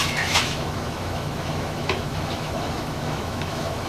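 Paintbrush scraping against a plastic paint bucket and its pour spout as paint is worked out: a few short scrapes in the first half-second and one more about two seconds in, over a steady low hum.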